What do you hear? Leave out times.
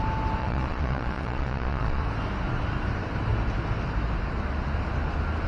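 Steady outdoor background noise with a deep rumble and a hiss above it, unchanging throughout.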